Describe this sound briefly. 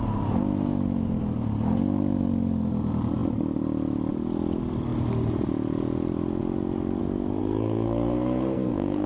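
Pit bike's small single-cylinder engine running under way, heard from the rider's own bike.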